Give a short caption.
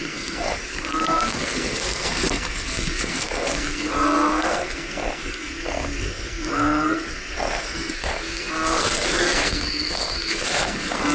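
A chorus of frogs calling after heavy rain.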